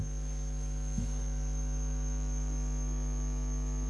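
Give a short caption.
Steady electrical mains hum with many even overtones and a thin high whine.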